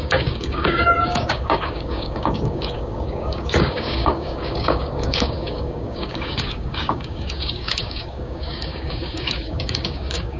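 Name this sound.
kitten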